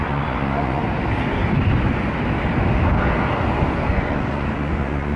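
Jet airliner on landing approach, its engines a steady distant rumble. Low irregular buffeting swells around one and a half and two and a half seconds in.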